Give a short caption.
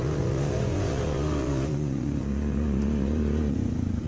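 Honda Rubicon ATV's single-cylinder engine breathing through an RJWC Mud Edition aftermarket exhaust, running under throttle while riding, the revs rising and falling over and over.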